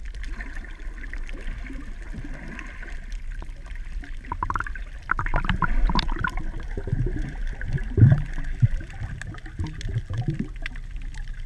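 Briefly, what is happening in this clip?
Muffled underwater water noise from a camera held below the surface.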